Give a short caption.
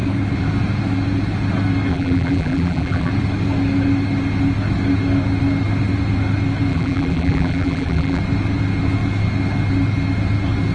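Cabin noise of a Boeing 777-200 taxiing: a steady low hum from the engines at taxi power, with a thin constant high whine above it.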